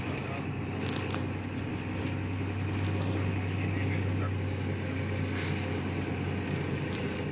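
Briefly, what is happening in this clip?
Mercedes-Benz Citaro II city bus heard from inside the cabin while it drives: engine running under road and cabin noise, its note changing pitch several times as the bus's speed changes.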